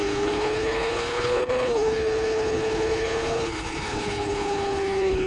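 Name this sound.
motorcycle engine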